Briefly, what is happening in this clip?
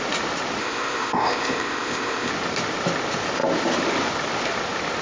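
A few light knocks and clicks from handling a small lead figure and paint brush on a wooden workbench, over quiet room tone.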